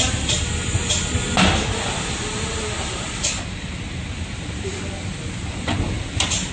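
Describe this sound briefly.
Compressed air hissing steadily on a tyre changer as the bead-breaker blade is pressed against the tyre sidewall. Sharp metallic clicks come throughout.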